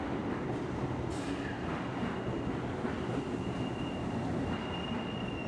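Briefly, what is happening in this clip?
Bombardier R62A subway train pulling into an underground station: a loud, steady rumble of wheels on rail with a few sharp clacks.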